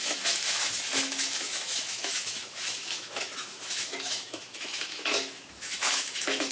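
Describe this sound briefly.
Paper party plates set down one at a time on a glass tabletop, giving scattered light taps and clicks.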